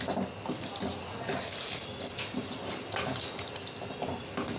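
Water poured from a tumbler into a kadai of boiled potatoes and green peas, splashing, with irregular clinks and knocks.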